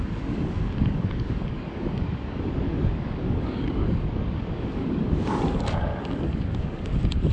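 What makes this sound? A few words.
wind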